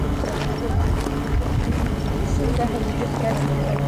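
Outdoor ambience picked up by a camcorder microphone: low wind rumble surging on the mic, with faint, distant voices of people.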